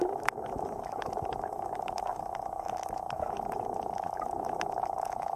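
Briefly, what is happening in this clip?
Underwater ambience picked up by a submerged camera: a steady muffled hum with many scattered faint clicks and crackles.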